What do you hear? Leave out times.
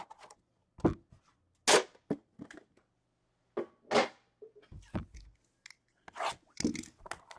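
A sealed hockey card tin and its wrapping being opened by hand.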